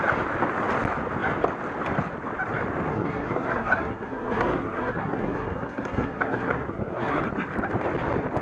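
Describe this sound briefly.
Repeated paddle strokes splashing and river water rushing around a K1 racing kayak as it runs over shallow riffles, with wind buffeting the microphone.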